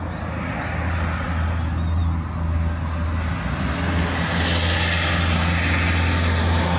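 Road traffic: a steady low engine hum, with a passing vehicle's tyre and engine noise swelling to its loudest about four and a half to six and a half seconds in.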